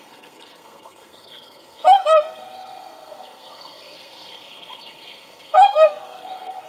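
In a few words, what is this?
swan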